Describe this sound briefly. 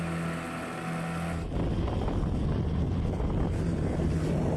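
A small fishing boat's outboard motor running steadily at cruising speed.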